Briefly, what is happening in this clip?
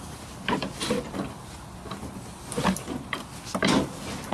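Irregular knocks, bumps and rattles of handling around a John Deere LA120 lawn tractor, its engine off.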